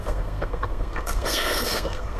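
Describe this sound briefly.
Close-miked eating: chewing and wet mouth sounds from mouthfuls of fried rice, with sharp clicks and scrapes of a large white spoon against a stainless steel pot scattered throughout.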